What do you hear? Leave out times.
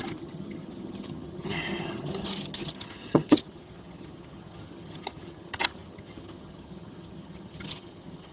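Small metal hardware being handled and fitted into a hole in a wooden board: scattered sharp clicks and taps.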